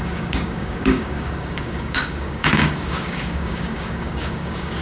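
A steel retaining ring and internal snap-ring pliers clicking and clinking against the stainless lower housing of a resin pump as the ring is seated: four sharp metallic clicks in the first three seconds, two of them with a brief ring.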